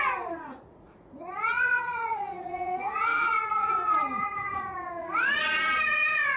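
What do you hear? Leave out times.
Two cats in a face-off giving long, drawn-out yowls that waver up and down in pitch, about three long stretches one after another: the threat caterwauling of a territorial standoff.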